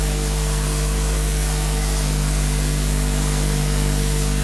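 Steady electrical hum with a low buzz and an even layer of hiss, unchanging throughout: the background noise of the recording, with no other sound.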